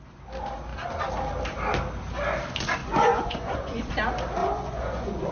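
Young bully-breed dog making repeated short vocal sounds while playing, rising and falling in pitch, mixed with a few sharp clicks.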